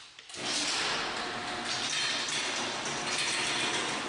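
Sectional garage door being raised by its electric opener: a brief hum, then from about half a second in a loud, steady mechanical rattle as the door runs up its tracks.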